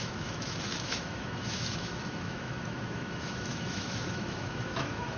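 Rustling and light handling noises while the wooden roof of a top bar beehive is lifted and moved, with a single sharp knock a little past four and a half seconds in. A faint steady high tone sits underneath.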